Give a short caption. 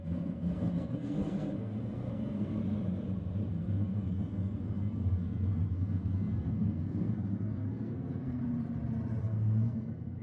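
Race car engines idling and revving in a pit lane.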